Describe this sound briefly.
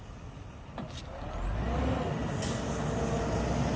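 2007 Scania R480 truck's diesel engine driving by, its note rising and falling with the revs and gear changes.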